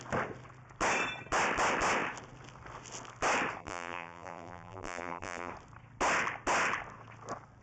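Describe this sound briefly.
Glock pistol with a red-dot sight fired rapidly, mostly in quick pairs.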